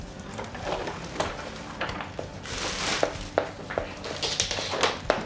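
Plastic wrapping rustling and crinkling as it is pulled off a trolling motor, with several sharp clicks and knocks of styrofoam packing and the motor's plastic parts being handled.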